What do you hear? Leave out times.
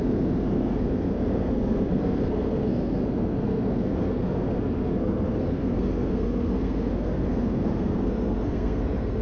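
Steady, loud rumble of a moving freight train heard from inside an open boxcar: the car rolling on the rails.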